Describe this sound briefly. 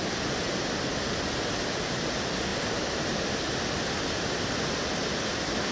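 Steady rush of a whitewater river running over boulders.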